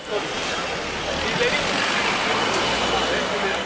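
Road traffic running, with a low engine rumble that falls away near the end, under the overlapping chatter of a crowd of people talking.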